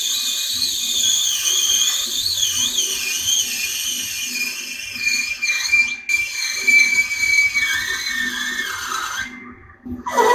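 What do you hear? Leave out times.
CNC lathe turning a long, slender workpiece, giving off a high, wavering whistle that slides slowly lower in pitch.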